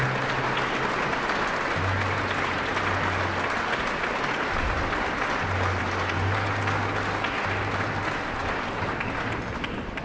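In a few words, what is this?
applause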